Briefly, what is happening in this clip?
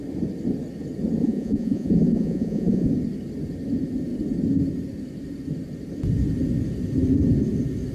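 Thunder rumbling continuously, swelling and fading in rolls.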